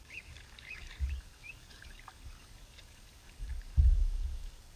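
Sea kayak being paddled on calm water: a dull low thump about a second in and a longer one near four seconds in, as the paddle strokes knock through the hull. A few faint high bird chirps in the first two seconds.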